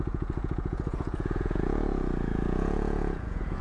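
KTM Duke 250's single-cylinder engine running at low road speed, its firing pulses steady, with the revs rising and falling once in the middle.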